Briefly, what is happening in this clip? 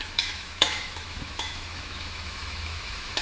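Fusilli sizzling in a hot frying pan as ricotta cream is spooned onto them from a glass bowl, with a few light clicks of the spoon against the bowl.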